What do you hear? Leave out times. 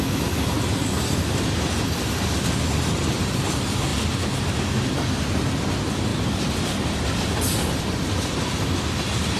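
Freight train cars (boxcars and covered hoppers) rolling past at close range: a steady, unbroken rumble of steel wheels on the rails.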